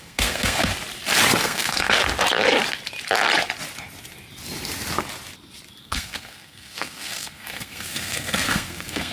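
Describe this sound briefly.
Irregular rustling and crinkling in short bursts.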